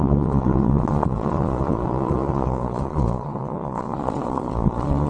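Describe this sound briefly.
Steady wind buffeting the microphone of a moving mobility scooter, over the low rumble of its tyres on a gravel road.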